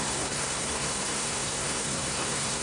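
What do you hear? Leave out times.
Heavy rain pouring steadily onto a paved lane.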